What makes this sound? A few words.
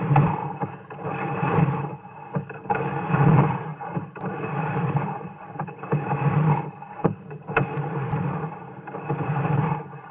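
sewer camera cable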